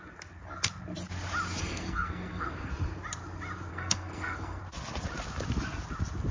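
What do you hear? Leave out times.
Tent being pitched: a few sharp clicks from the pole and plastic clips as the tent body is fastened on, with some rustling of nylon fabric.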